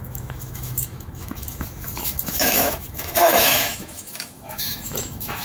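A dog playing and vocalizing: two short, loud sounds in quick succession about two and a half seconds in, the second falling in pitch, then a couple of fainter ones.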